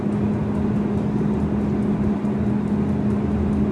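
Steady hum of a running motor: one constant low tone over an even rushing noise, unchanging throughout.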